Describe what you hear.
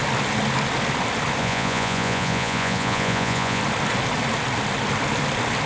Soundscapes > Nature
Concrete boxes waterfall
Water flows through rectangular concrete boxes. Park, river bank. 2025-09-20 16.37.56 Stereo. Recorded on a mobile phone.
nature, water